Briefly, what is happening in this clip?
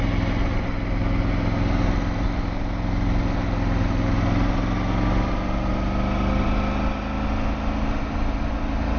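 Motorcycle engine running steadily while riding.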